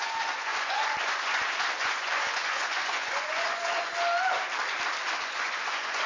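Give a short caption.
Audience applauding.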